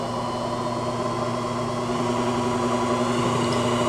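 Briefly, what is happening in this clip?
Brushed electric motor running at high speed, belt-driving a three-phase induction motor used as a generator under load while it charges a battery.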